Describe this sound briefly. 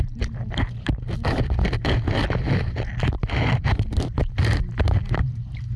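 Swimming-pool water heard underwater: a steady low hum.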